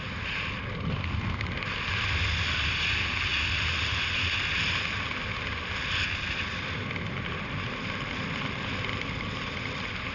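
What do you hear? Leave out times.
Wind rushing over the camera microphone during flight under an open parachute canopy.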